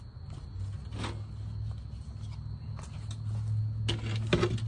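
Plastic car front grille being pulled off, its top retaining tabs broken: a few quick clicks and scrapes near the end, over a steady low hum.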